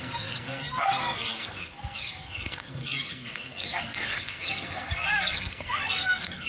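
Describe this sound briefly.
Birds calling: a busy chatter of short chirps throughout.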